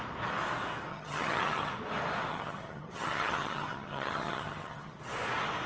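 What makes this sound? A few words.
breathing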